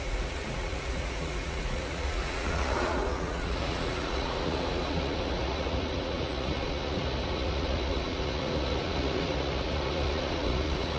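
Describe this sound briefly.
Steady jet-engine roar with a thin high whine, starting and stopping abruptly.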